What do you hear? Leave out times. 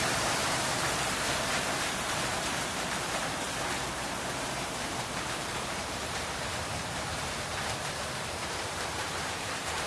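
Hailstorm.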